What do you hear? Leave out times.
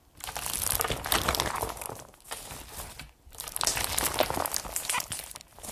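Hands squeezing and kneading white foamy slime packed with small star-shaped beads.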